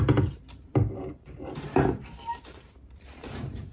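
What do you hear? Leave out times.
Steel snake hook clattering, tapping and scraping against a small acrylic enclosure.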